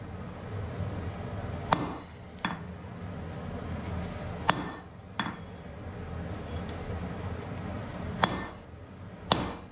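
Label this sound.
hammer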